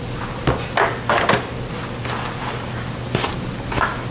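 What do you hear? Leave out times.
Thin aluminium foil loaf pans crinkling and knocking on a countertop as they are handled: a scattered string of short crinkles and taps, over a low steady hum.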